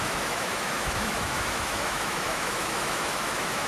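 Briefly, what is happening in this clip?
Heavy rain pouring down steadily, a dense even hiss with no distinct train sound standing out.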